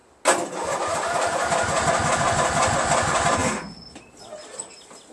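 Electric starter cranking the lawn tractor's Briggs & Stratton 14 hp opposed-twin engine in the cold, with a steady chugging of about eight compression beats a second. It is released after about three seconds without the engine catching.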